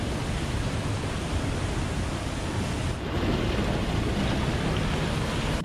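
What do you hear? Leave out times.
Water rushing steadily over rocks from a waterfall and its stream rapids.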